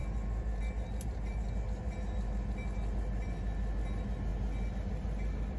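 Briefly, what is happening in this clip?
Diesel locomotives running as they move slowly past, their engines a heavy, steady rumble.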